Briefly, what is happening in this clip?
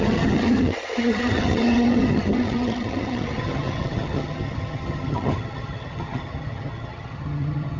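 Amtrak Amfleet passenger coaches passing at speed: a steady, loud rush of wheels on rail and moving air.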